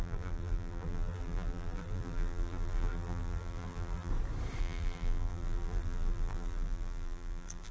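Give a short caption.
Car moving slowly, a steady low rumble of engine and road noise heard inside the cabin.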